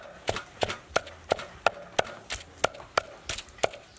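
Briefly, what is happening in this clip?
Wooden pestle pounding lemongrass, garlic and chili in a mortar.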